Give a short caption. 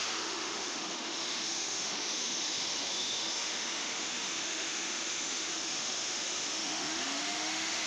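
Small two-stroke engine of Echo outdoor power equipment running loudly under a constant rushing noise.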